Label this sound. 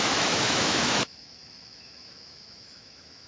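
wind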